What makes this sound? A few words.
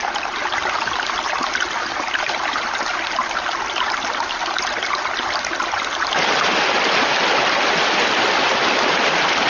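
stream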